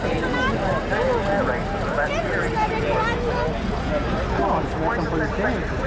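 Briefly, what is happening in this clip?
Vintage radial-engined propeller aircraft making display passes, their engine drone swelling and fading.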